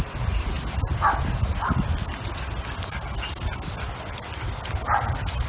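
A dog barking three short times, about one, two and five seconds in, over a steady low rumble.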